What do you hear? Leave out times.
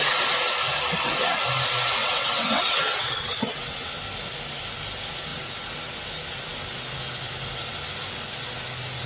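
Dyson Supersonic hair dryer blowing on its lowest airflow setting with heat on 3, a steady rushing hiss of air.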